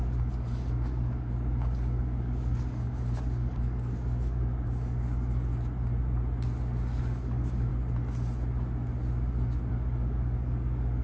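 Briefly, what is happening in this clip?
Paper cutouts being picked up and slid across a tabletop, making faint, irregular rustles, over a steady low hum that is the loudest sound throughout.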